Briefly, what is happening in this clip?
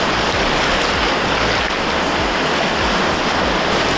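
Surf breaking and washing over and around a bamboo raft, a steady rush of water with wind buffeting the microphone.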